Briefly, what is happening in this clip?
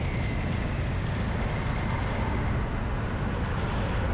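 Steady wind noise rumbling on the microphone of a camera riding on a moving scooter, over road and traffic noise from passing motorbikes and cars.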